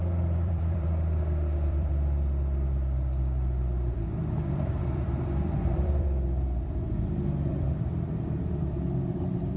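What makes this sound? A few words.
car engine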